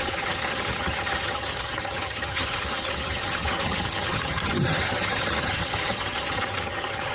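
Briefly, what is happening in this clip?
Small wood-burning camp stove crackling, with scattered sharp pops over a steady hiss of hot dogs sizzling on its hot top.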